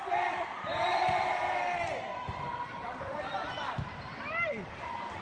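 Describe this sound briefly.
Spectators cheering and shouting, many of the voices high and childlike, with the sharp thuds of a volleyball being hit now and then.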